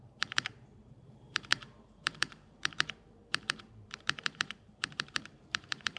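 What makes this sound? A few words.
keyboard spacebar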